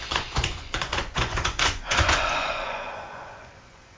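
A deck of tarot cards being shuffled by hand: a quick run of card clicks for about two seconds, then a soft rush that fades away.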